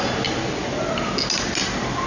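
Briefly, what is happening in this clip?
Small sharp clicks of metal-framed Ray-Ban round sunglasses being handled, the hinges and temple arms ticking as they move.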